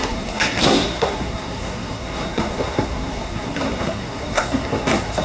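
Scattered sharp plastic clicks and rattles of electrical connectors being unclipped by hand from the front bumper's light wiring, the sharpest click near the end.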